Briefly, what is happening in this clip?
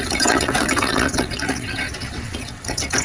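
Water poured from a plastic bottle trickling and dripping into the reservoir of an AC condensate pump, filling it to test whether the pump will switch on. Faint, with small irregular drips and ticks throughout.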